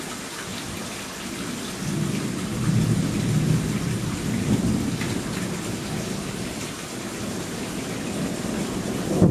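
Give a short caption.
Heavy rain falling steadily with thunder rolling underneath.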